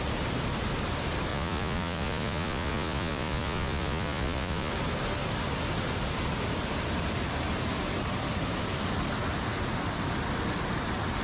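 Waterfall, heavy water falling with a loud, steady rushing noise.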